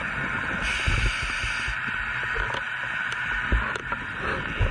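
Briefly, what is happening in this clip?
Scuba diver breathing through a regulator underwater.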